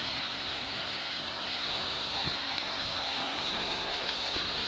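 Small ocean waves breaking and washing up a sandy beach: a steady, even hiss of surf.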